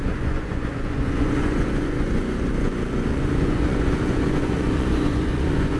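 Royal Enfield Interceptor 650's 648 cc parallel-twin engine running steadily through its aftermarket exhausts at highway cruising speed, heard from the rider's seat, with a constant drone and no change in revs.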